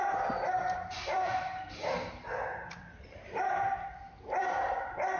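A dog giving a rapid string of short, high-pitched yelping barks, about a dozen in three bunches.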